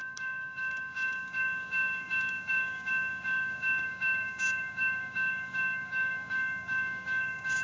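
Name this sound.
train horn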